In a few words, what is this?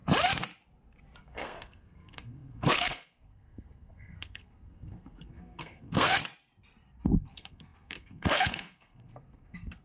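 power tool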